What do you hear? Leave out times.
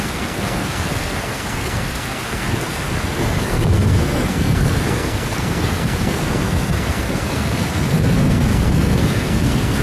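Heavy, steady rain drumming on a metal roof, with rolling thunder. Low rumbles swell up several times.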